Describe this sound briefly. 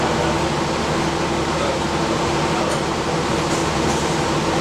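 Steady hum and rush inside a standing motor coach's cabin: the engine idling and the air-conditioning blowing, with no change in level.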